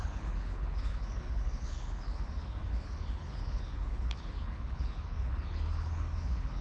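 A steady low rumble with small birds chirping over it again and again.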